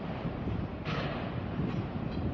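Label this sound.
freight train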